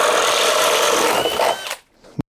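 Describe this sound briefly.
Cordless drills boring a 1-1/4-inch spade bit through 2x lumber in drill mode, one after another.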